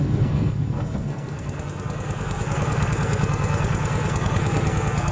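Small wooden fishing boat's engine running steadily with a rapid low chugging, easing slightly about one and a half seconds in and then picking up again.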